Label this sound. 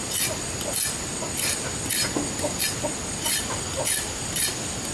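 hand tool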